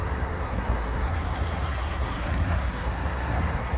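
Steady low rumble and hiss of distant road traffic, with no distinct events standing out.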